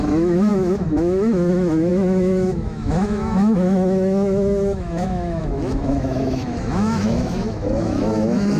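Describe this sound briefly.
Two-stroke 85 cc motocross bike engine, heard up close from the rider's helmet, revving hard and dropping back over and over, its pitch rising and falling through the whole stretch.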